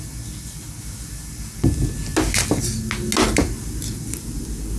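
Light handling noise: a few irregular clicks and taps as a small satin pillow and its stuffing are worked by hand at a sewing machine, the sharpest one about three and a half seconds in, over quiet room tone.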